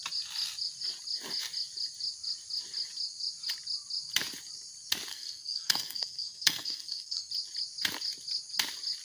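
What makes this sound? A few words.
tool striking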